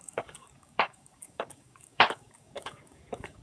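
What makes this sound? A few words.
footsteps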